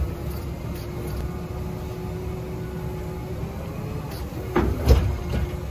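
Low engine rumble and a faint steady whine as the hydraulic remote-control boom of a manure tanker swings into place. About five seconds in come a few loud metal clunks.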